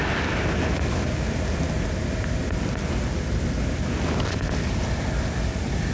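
Steady low hum and hiss of an old recording's background, with a few faint clicks scattered through it.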